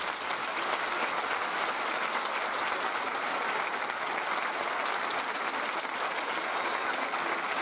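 Audience applauding steadily, a dense, even clapping from a full hall.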